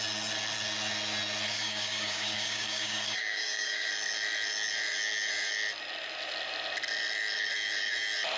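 Angle grinder with an abrasive disc grinding down a weld bead on the steel anchor ear of an automatic transmission's kickdown band, smoothing the built-up weld. Steady motor whine and grinding hiss whose tone changes abruptly a few times.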